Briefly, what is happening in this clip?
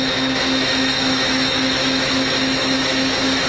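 Aircraft engine and propeller running at a constant speed in flight: a steady low drone with a thin high whine above it.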